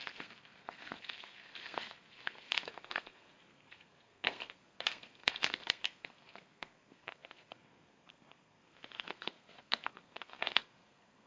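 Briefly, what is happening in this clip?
Small plastic tackle packets crinkling and rustling as they are handled. The sound comes in irregular bursts of sharp crackles with short quiet gaps between them.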